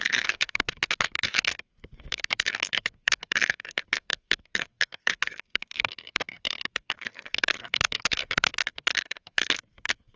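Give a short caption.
Downhill mountain bike clattering over a rough, rocky dirt trail: a dense stream of sharp clicks and knocks with scraping tyre-on-dirt noise, coming in bursts broken by short quieter gaps.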